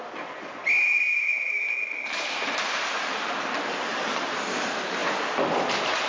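Ice-hockey referee's whistle: one steady, high blast of about a second and a half, starting about half a second in. After it, the scrape of skates and sticks on the ice as play goes on.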